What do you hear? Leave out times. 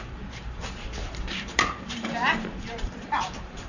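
Pickleball rally.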